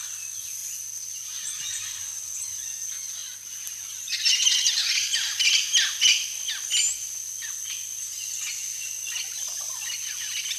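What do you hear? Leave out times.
Tropical forest birds calling.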